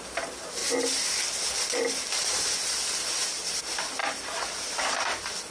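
Crinkling plastic bag as bread buns are pulled out of it, with light clicks and taps of a kitchen knife and crockery on the counter.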